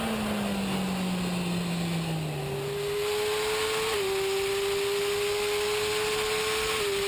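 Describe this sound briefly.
Motorcycle engine heard from onboard with heavy wind rush.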